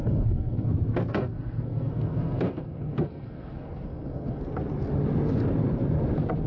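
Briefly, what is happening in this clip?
Skateboard wheels rolling on a concrete bowl, a steady low rumble.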